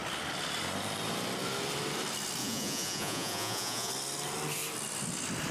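Street traffic: several vehicle engines running, their pitch rising and falling as they move, over a steady hiss of road noise.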